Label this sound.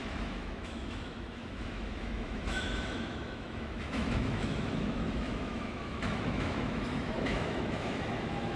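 subway train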